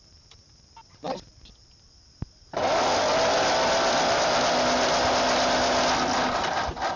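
1939 Ford 9N tractor's four-cylinder engine being cranked by its starter for about four seconds without catching, starting abruptly about two and a half seconds in and stopping near the end. It is being cranked while the crew hunts for an ignition fault.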